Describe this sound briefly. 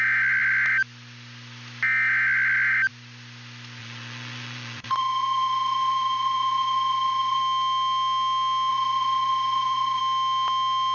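Emergency Alert System weather radio alert.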